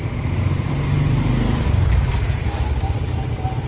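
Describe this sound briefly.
Motorcycle engine running steadily at low speed, a continuous low rumble.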